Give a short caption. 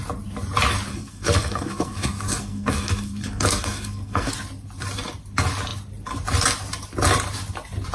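Hands tossing and mixing oil- and spice-coated raw potato cubes in a stainless steel bowl.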